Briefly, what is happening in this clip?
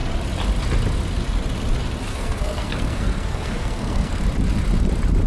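Wind buffeting the microphone and tyre rumble of a bicycle being ridden.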